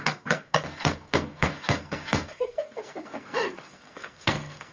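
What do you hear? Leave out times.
Sharp knocks as the thick burnt crust of a wood-fired-oven loaf is battered off. An uneven run of blows comes first.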